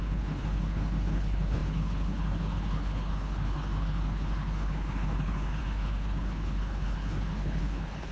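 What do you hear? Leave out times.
Supercharged 5.4-litre V8 of a 2000 Ford F-150 SVT Lightning idling steadily.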